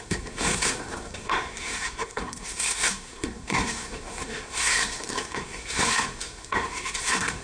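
A sharp hand-forged steel garden trowel shaving curls off the edge of a wooden board in a vise: about six short scraping strokes, with sharp knocks among them, the loudest about one and a half seconds in.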